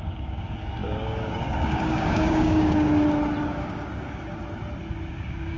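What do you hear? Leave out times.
Trucks passing close on a highway.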